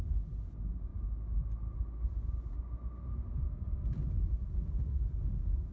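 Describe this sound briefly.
Low, steady in-cabin rumble of a Renault Clio IV dCi 90, a 1.5-litre four-cylinder diesel, driving on city streets.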